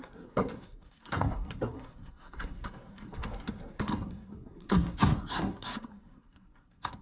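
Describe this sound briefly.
Knocks, clicks and rattles of metal parts and tools being handled while an electric heater is removed from a fan coil unit.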